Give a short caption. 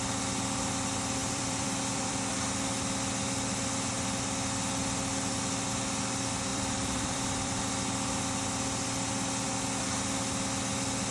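Case 1570 tractor's six-cylinder diesel engine running at a steady speed under load while pulling a five-bottom plow, an even, unchanging drone.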